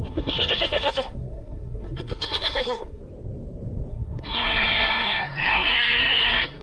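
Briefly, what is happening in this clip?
Long-tailed goral calls.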